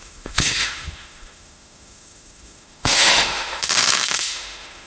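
An aerial firework launching with a sharp thump about half a second in, then bursting with a bang some two and a half seconds later, followed by a quick dense crackle of crackling stars.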